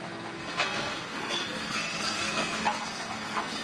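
Demolition machinery at work: a hydraulic excavator's diesel engine running, with a series of sharp metal clanks and a few short high metallic squeals from steel and debris being handled.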